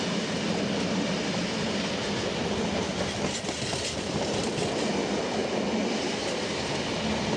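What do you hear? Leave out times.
Class 66 diesel-electric locomotive (EMD two-stroke V12) approaching.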